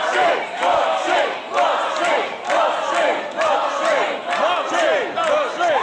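Audience cheering and shouting, many voices at once, with repeated shouts that fall in pitch.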